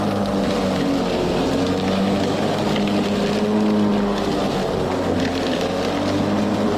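Ryobi 40V brushless electric lawn mower running under load: a steady hum from the motor and spinning blade over a broad rushing noise, its pitch wavering slightly as it works through thick growth.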